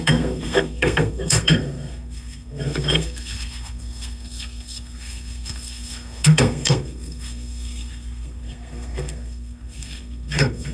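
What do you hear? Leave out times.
Irregular metallic clicks and clunks of hand tools on a lathe as a threading die is started by hand on a steel rod: a handle on the tailstock die holder and the chuck key being worked.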